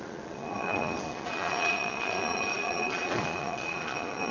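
Workshop machinery running with a steady high-pitched squealing whine that sets in about half a second in, with several metallic clanks and knocks through it.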